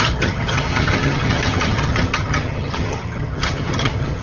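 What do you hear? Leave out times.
HO scale model freight train rolling past, its wheels clicking irregularly over the rail joints above a low, faint rumble.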